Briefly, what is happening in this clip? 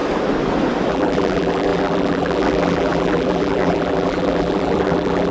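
Steady rush of fast water in a river riffle, an even hiss and roar that does not change.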